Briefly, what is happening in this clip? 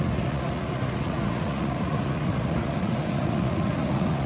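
Steady low engine hum, unchanging throughout.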